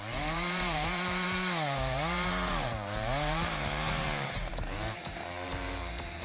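Husqvarna 365 two-stroke chainsaw cutting through a fallen tree trunk. Its engine pitch sags under load in the cut and climbs back several times, with the hiss of the chain in the wood for about the first four seconds.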